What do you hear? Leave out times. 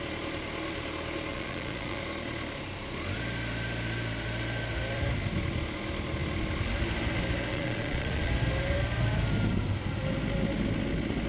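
Motorcycle engine running at low speed under steady wind and road noise while the bike filters between lines of slow traffic.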